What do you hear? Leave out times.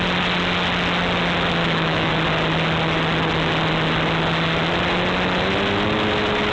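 Engine and propeller of a Super Sportster RC model airplane heard close up from on board, running at a steady high pitch under a loud rush of air.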